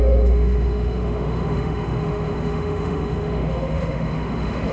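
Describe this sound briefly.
Friedrich window air conditioner running with a steady fan and compressor hum.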